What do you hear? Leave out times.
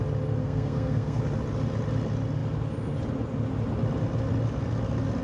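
Jeepney's Mitsubishi 4D30 four-cylinder diesel engine running steadily under way.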